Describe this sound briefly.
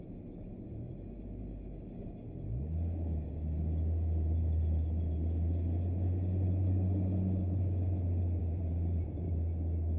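Honda Civic Type R's four-cylinder engine running at low revs, heard from inside the cabin.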